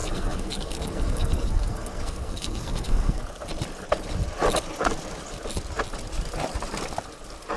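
Enduro mountain bike rattling and clattering down rocky singletrack: knocks and clicks from the bike and tyres over rock, with wind buffeting the camera microphone, heavier in the first half.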